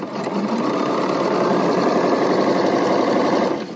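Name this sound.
sewing machine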